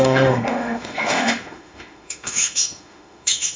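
Westie puppy squeaking: two short bouts of thin, high-pitched squeaks with quick falling notes, about two and a half seconds in and again near the end.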